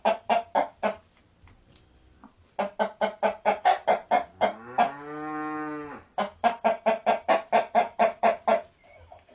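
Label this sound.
chicken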